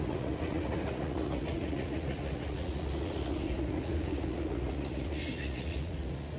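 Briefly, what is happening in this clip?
Freight cars rolling past at close range, steel wheels rumbling and clacking over the rail joints.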